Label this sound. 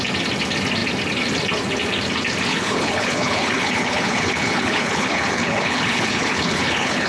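frying oil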